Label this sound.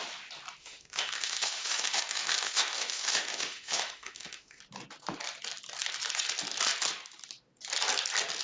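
card pack wrapper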